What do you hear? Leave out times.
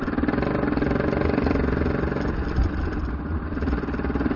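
KTM 690 Enduro's single-cylinder four-stroke engine running at low trail speed.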